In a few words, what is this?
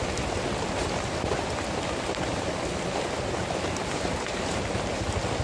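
water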